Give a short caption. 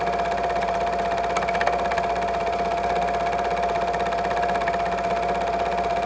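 8 mm film projector running: a steady motor hum with a constant whine and hiss, and a faint click now and then.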